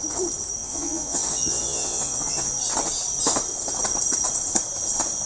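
Insects chirring steadily at a high pitch, with faint voices and a few soft knocks underneath.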